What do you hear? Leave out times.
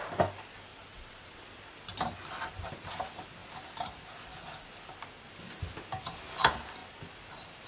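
Irregular light knocks, taps and clicks of household objects being handled.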